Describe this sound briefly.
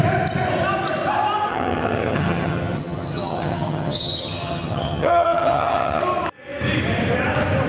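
A basketball bouncing on a gym floor amid players' shouts and calls, echoing in a large hall.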